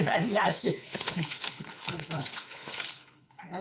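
Speech in a small room, with a few faint clicks from handling mixed in.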